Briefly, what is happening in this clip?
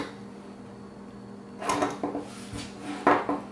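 Small metal hand tools and wire handled on a tabletop.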